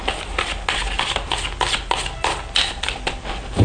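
A deck of oracle cards being shuffled by hand: soft, quick clicks of cards slipping and slapping together, about three a second, then a low thump near the end.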